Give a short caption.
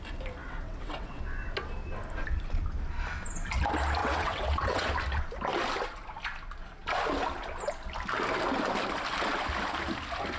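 Water splashing and sloshing in a small fish tank as fish are chased with a net, in two long loud spells.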